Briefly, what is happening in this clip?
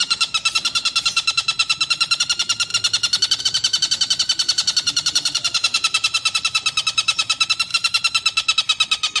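Oriental dollarbird (tengkek buto) giving a continuous harsh, rapid rattling chatter, its pitch wavering slightly, without a break.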